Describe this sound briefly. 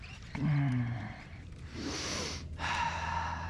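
A man's wordless vocal sounds.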